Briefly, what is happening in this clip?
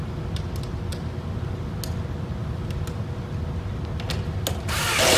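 Cordless drill driving bolts.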